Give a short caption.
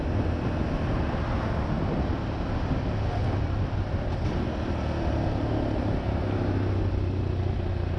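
Motorcycle engine running while being ridden, recorded on board, its low drone shifting in pitch several times.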